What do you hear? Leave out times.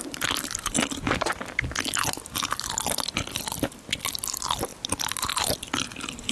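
Close-miked chewing of sticky, chewy rice cakes (tteokbokki) in black bean sauce, heard as a dense, uneven run of small mouth clicks and bites.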